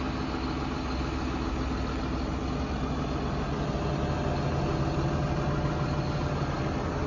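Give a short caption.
John Deere 7530 Premium tractor's six-cylinder diesel engine idling steadily.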